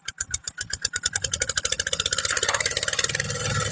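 Single-cylinder diesel engine of a two-wheel walking tractor working a field, its exhaust beats at first about ten a second, then quickening and running louder and smoother from about halfway through as the engine revs up.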